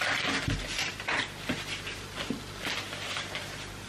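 Packaging and fabric rustling as a new pillowcase is worked out of its pack: a run of short crinkles and ticks, busiest in the first second and a half, then sparser, with one dull thump under a second in.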